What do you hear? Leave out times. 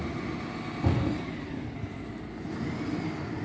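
Refuse collection lorry with its engine running steadily while stopped to collect bins.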